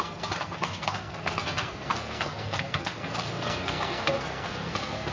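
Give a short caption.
Hooves of two carriage horses clip-clopping in a quick, continuous patter on a paved street as they pull a moving carriage.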